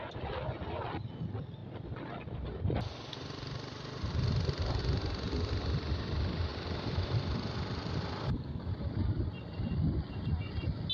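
Motorcycle riding noise: the engine running under wind rush on the microphone, changing abruptly twice where clips are joined. Near the end comes a quick series of short high beeps.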